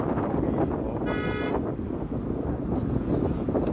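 A vehicle horn honks once, about half a second long, a little over a second in, above a steady loud rumble of traffic and wind on the microphone.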